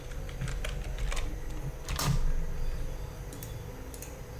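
Computer keyboard and mouse clicks while a value is typed in and a keyframe is inserted: a few light taps, one sharper click about two seconds in, then a couple of faint clicks near the end.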